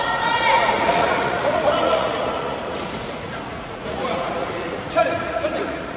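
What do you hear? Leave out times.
Raised voices shouting and calling out across the hall.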